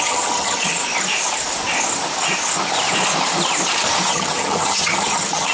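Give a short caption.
Steady high-pitched chorus of insects trilling.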